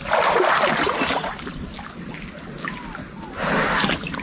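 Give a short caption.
Shallow river water trickling steadily, broken by irregular splashes and sloshes from people moving in the water.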